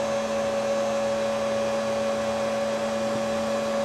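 Heat gun running steadily: a constant rush of blown air with a steady hum.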